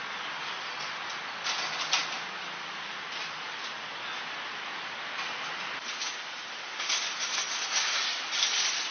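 Metal folding tables clattering in short bursts as they are opened out and set down, over a steady background rush.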